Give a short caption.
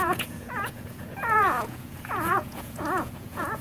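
Dog whimpering.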